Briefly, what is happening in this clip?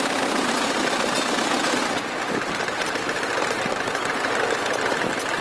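A coal-fired 7¼-inch gauge Wren live-steam locomotive running along the track, heard from the footplate: a steady running noise of the engine and its wheels on the rails.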